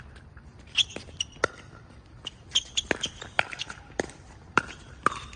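Pickleball paddles striking a hollow plastic pickleball in a fast rally: about ten sharp pops, some under half a second apart.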